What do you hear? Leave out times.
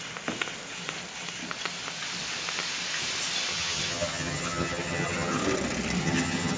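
Home-built model steam locomotive.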